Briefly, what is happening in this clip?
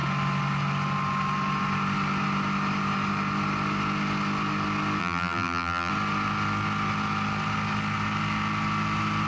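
BMW E36 M3 race car's straight-six engine heard from inside the stripped, roll-caged cabin, held at high revs at full throttle.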